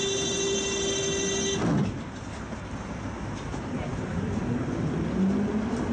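A tram's door-closing warning buzzer sounds steadily and cuts off about one and a half seconds in, with a knock as the doors shut. The tram then starts off, its traction motor whine rising in pitch as it gathers speed.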